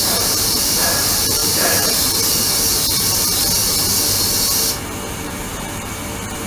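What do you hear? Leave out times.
Ultrasonic water tank running: a steady hissing, churning water noise.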